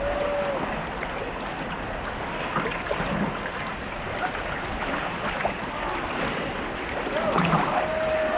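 Water noise and paddling from a racing canoe under way on a river, with wind on the microphone.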